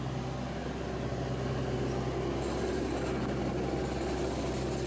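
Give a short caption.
Steady machine noise: a low hum with a rough rattle over it and a high thin whine that comes and goes.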